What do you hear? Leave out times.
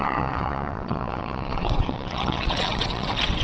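Sea water sloshing and splashing right at the microphone as someone wades through shallow water among rocks.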